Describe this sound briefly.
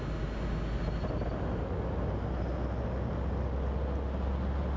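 Steady wind rush and motor-and-propeller drone picked up aboard a Multiplex TwinStar, a twin-electric-motor RC plane, in flight.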